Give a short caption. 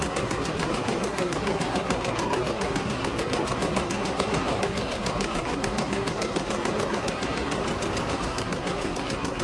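Forklift engine idling steadily, with a fast even beat that holds unchanged throughout.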